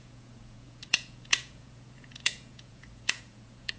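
Handling of a small LED panel and its wiring: about six sharp, irregularly spaced clicks over a faint, steady low hum.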